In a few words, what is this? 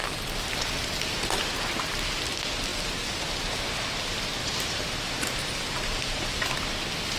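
dripping water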